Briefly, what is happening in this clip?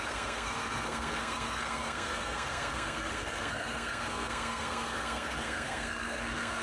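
Electric heat gun blowing steadily with a faint motor hum, shrinking heat-shrink tubing over indicator wire joints.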